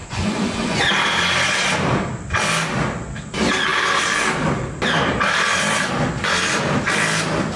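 Cordless power driver running in a series of bursts of a second or so each, one after another, driving screws through metal panels into wooden framing. The motor's whine rises and falls with each drive.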